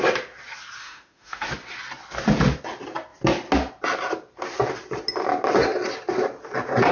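Cardboard gift box and ceramic cups being handled: the lid comes off and the cups are shifted in their insert, giving a series of irregular knocks and scrapes, the heaviest about two and a half and three and a half seconds in.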